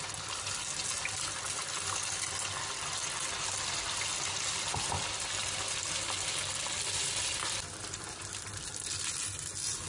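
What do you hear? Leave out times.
Rice-and-egg batter deep-frying in hot oil in a pan: a loud, steady sizzle with scattered sharp crackles.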